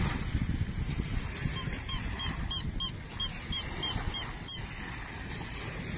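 Wind buffeting the microphone over light surf at a beach. In the middle comes a quick run of about ten short, high squeaky calls, roughly three a second, from an unidentified source.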